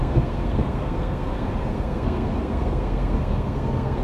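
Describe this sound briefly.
Car driving along a street, a steady low rumble of engine and road noise.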